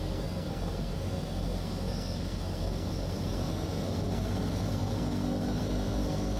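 Aircraft engines running steadily as the plane taxis: a continuous low rumble with a faint high whine that slowly rises and falls, swelling a little about halfway through.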